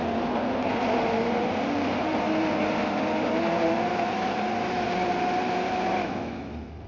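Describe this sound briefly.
Electric countertop blender puréeing chopped vegetable matter, its motor running loud with a pitch that wavers as the load shifts.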